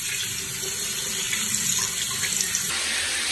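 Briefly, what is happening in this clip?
A bathroom sink's mixer tap is turned on and water runs steadily into the basin.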